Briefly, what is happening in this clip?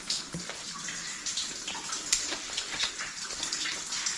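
Water dripping and trickling in a cave: many irregular drops ticking and splashing over a steady hiss of falling water.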